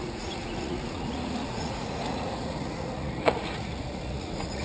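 Outdoor track background: a steady low hum with faint tones that shift in pitch, and one sharp knock about three and a half seconds in.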